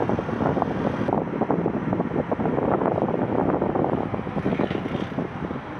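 Inside a moving car: steady road and engine noise with wind buffeting the microphone.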